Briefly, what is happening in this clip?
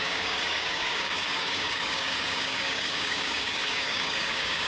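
Homemade band sawmill running, its blade sawing lengthwise through a jackfruit log with a steady, even hiss and whine.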